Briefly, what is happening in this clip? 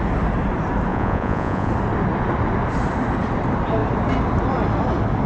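Steady city ambience: a low, even hum of road traffic, with faint distant voices now and then.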